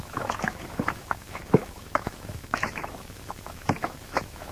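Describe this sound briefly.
Experimental noise recording.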